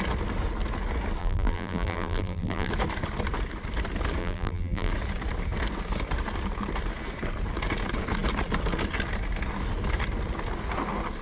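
Mountain bike running fast down a dry dirt trail: wind buffeting the handlebar-mounted camera's microphone, tyres rolling over dirt, and the bike rattling and knocking over the rough ground.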